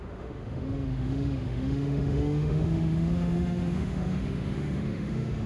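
A motor vehicle's engine running, coming up about a second in and rising a little in pitch before holding steady.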